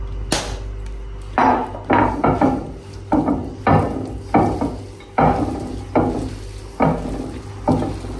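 Hands tossing and squeezing shredded raw vegetables dressed with teriyaki sauce in a ceramic bowl: short rustling, squelching handfuls, about one and a half a second. A single sharp click comes just before the mixing starts.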